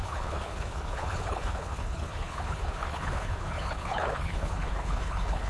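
Outdoor ambience of a sandy tidal flat: a steady low rumble with a faint hiss over it, and a brief faint call-like sound about four seconds in.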